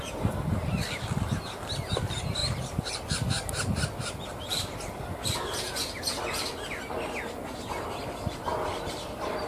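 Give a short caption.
Small birds chirping.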